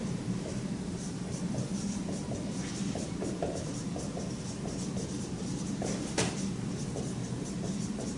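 Dry-erase marker squeaking and scratching on a whiteboard in many short strokes as a line of text is written, over a steady low hum. One sharp tap comes about two-thirds of the way through.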